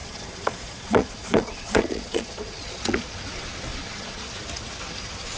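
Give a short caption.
A wooden mallet knocks chestnuts on a wooden cutting board to crack their shells, in single knocks at uneven intervals.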